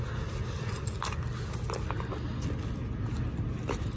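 Metal snap fastener on a small leather coin pouch popping open with one sharp click about a second in, followed by faint handling and small clicks, and another short click near the end.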